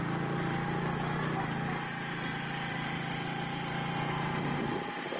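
Motorcycle engine running while being ridden; its note swells near the end, and the low engine sound drops away suddenly about four and a half seconds in.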